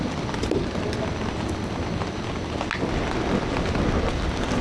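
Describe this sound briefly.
Dalgona making: a wooden stick stirs and scrapes melted sugar in a small metal ladle, and the candy is poured out onto a steel plate. A handful of sharp clinks and knocks of the ladle and tools against metal are scattered through, over a steady background hiss.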